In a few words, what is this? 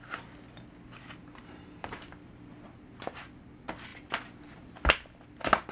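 hand tools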